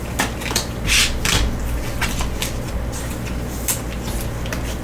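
Baseball trading cards being handled and flipped through by hand: faint card slides and light clicks, with a brief rustle about a second in.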